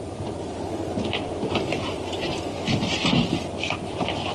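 Elevator doors opening, with scattered clicks and clunks and a louder rushing noise for about half a second near the end, over a steady low hum.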